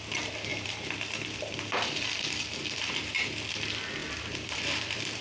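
Bamboo-shoot and rice-batter fritters sizzling in a little oil on a nonstick tawa, with a spatula scraping and tapping against the pan a few times as they are turned over.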